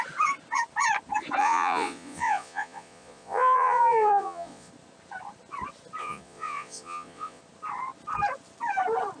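Pet dogs whining and yipping in a string of short high calls, with a long falling whine about three seconds in, followed by a run of shorter, fainter whimpers.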